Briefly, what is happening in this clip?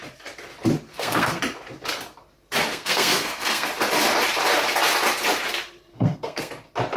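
Plastic fridge storage containers and food packets handled and set onto glass fridge shelves: scattered knocks and clicks, with several longer stretches of rustling.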